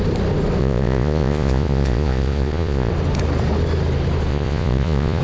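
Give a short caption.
Side-by-side UTV engine running at a steady pace along a dirt trail, heard from on board: an even, unchanging drone with the rush of the trail underneath.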